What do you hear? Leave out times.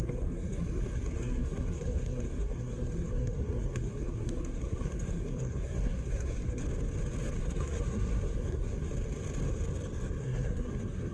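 Snowmobile engine running steadily at cruising speed, heard from the rider's seat over a heavy low rumble of wind and track.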